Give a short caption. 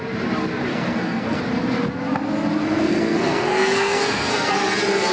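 A pack of racing superbikes on the first lap, engines revving hard and growing louder as the field approaches.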